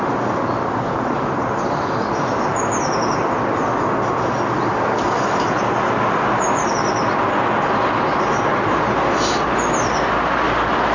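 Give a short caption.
Small songbirds calling.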